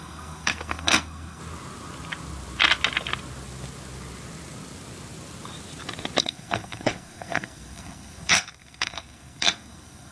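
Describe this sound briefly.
Plastic Lego bricks being pressed onto a baseplate and handled, giving sharp, irregular clicks and taps, sometimes several in quick succession.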